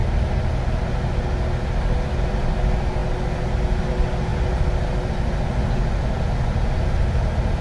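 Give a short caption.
Interior sound of a 2005 Scania OmniCity CN94UB single-deck bus under way: a steady low drone of engine and drivetrain with a steady whine.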